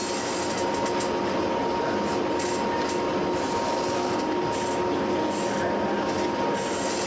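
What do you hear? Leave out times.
Bolliger & Mabillard roller coaster train being pulled up a chain lift hill: a loud, steady mechanical drone with a constant hum from the lift.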